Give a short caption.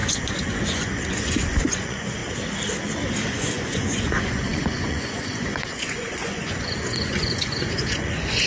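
People eating noodles by hand from steel plates, heard as faint chewing and slurping with scattered light clicks and taps.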